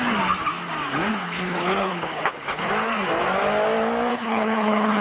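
Rally car engine at high revs through a corner, its pitch dropping and rising several times as the throttle comes off and on, then climbing and holding steady under full acceleration in the last couple of seconds.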